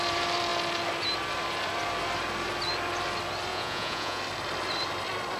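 Radio-controlled model plane's motor and propeller droning in flight, its hum fading away over the first second or two as the plane flies off. A few short high chirps sound now and then over a steady outdoor hiss.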